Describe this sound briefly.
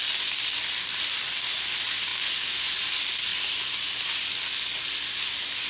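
Hot oil in a non-stick wok crackling faintly with quick small pops that thin out.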